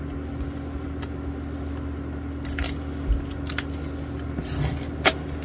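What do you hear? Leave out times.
Workbench handling noise while fretboard conditioner is worked into a bass guitar's fretboard by hand and with a cloth.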